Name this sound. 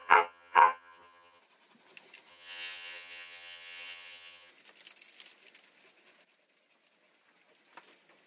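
puppy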